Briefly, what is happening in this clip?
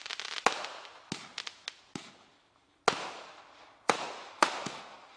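Royal Party RP61 Amazing, a 61-shot 30 mm-bore firework cake, firing shot after shot.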